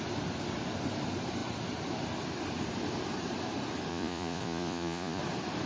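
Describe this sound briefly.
Water gushing out from under an open sluice gate of a weir into churning white water: a steady, unbroken rush.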